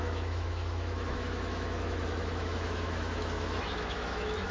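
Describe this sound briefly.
Boat engine running steadily, a deep, unbroken drone.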